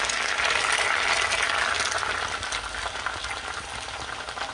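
Eggs sizzling in a hot frying pan, a steady crackling hiss that slowly dies down.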